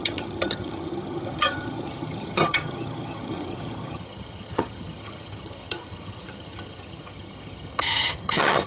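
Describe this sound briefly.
Metal tools and bolts clinking and tapping while a homemade puller is bolted to an Evinrude 9.9 outboard's lower unit.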